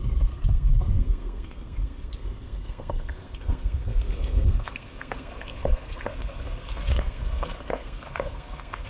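Breaded chicken nuggets frying in melted lard in a mild steel skillet, sizzling with scattered sharp pops and crackles.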